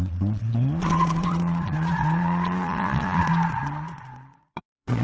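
Drift car's engine revving up about half a second in and held high while the tyres squeal in a slide, fading out near the end. After a brief gap, a steady engine drone starts.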